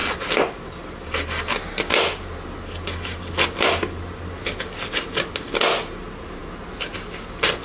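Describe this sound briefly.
Chef's knife slicing a jalapeño pepper into rounds on a cutting board.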